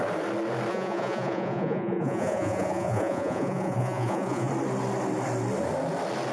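Monster truck's supercharged V8 engine running loud as the truck drives across the dirt arena floor, its pitch rising and falling as the throttle comes on and off.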